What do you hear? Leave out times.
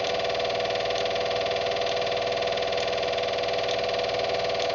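Steady mechanical hum with faint, evenly spaced ticks, unchanging throughout; no voices.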